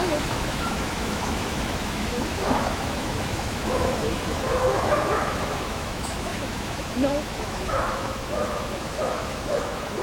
Sunnydene Park - sanctuary
Recording made in a park near my house in Toronto.
20 September, 14:55